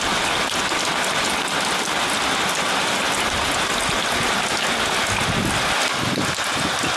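Steady rain falling, with scattered drops ticking close by. A short low scuffle comes a little past two thirds of the way through.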